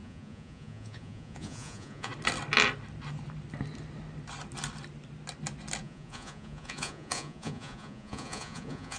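Small plastic Kinder Surprise toy parts clicking and tapping as they are handled and snapped together, with long fingernails ticking on the plastic and the tabletop. Irregular light clicks throughout, with a louder cluster about two and a half seconds in, over a faint low hum.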